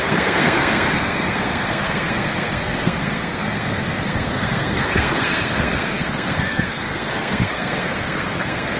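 Sea surf washing in steadily, with wind gusting across the microphone in short low thumps, the strongest just after the start.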